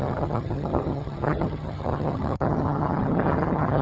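Wind buffeting a phone's microphone, a steady rumbling noise strongest in the low end, broken by a split-second gap about two and a half seconds in.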